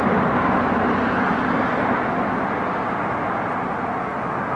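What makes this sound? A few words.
aircraft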